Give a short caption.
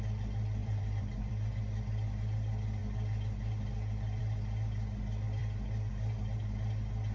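Fox-body Ford Mustang's engine idling steadily through its exhaust, warming up after a cold start.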